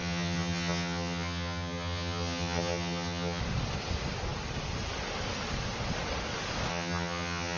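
Wind buffeting the microphone over small waves washing onto a shingle beach: a steady, even noise with a low rumble.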